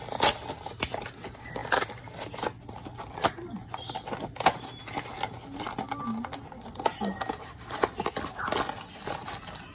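Small cardboard blind box and its foil wrapper being torn open and crinkled by hand: an irregular run of sharp crackles, rips and rustles.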